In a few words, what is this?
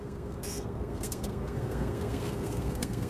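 aerosol spray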